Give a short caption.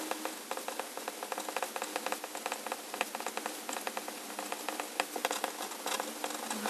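A Pilot Prera fountain pen with an extra-fine Penmanship nib scratching across Rhodia dot-pad paper as handwriting is written: a continuous run of small, quick scratches and ticks following the strokes of the letters.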